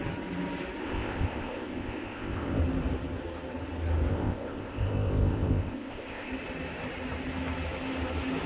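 Fishing boat's engine running with a steady low rumble as the boat moves through the water, with a rush of wind and water noise over it.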